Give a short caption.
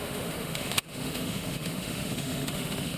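Wind rushing over the microphone of a bicycle-mounted camera at riding speed, with road and tyre noise.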